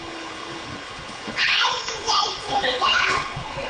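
Speech only: a high-pitched voice, like a child's, talking among the guests for a couple of seconds from about one and a half seconds in.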